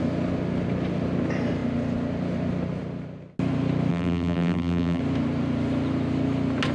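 A steady low mechanical hum. It fades out and cuts back in abruptly about three and a half seconds in, and a single sharp click sounds near the end.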